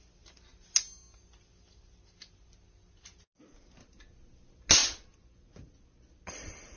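Toy long-gun cap gun: a sharp crack about half a second in, then a louder cap bang a little over four seconds in, with a hissy burst of noise near the end.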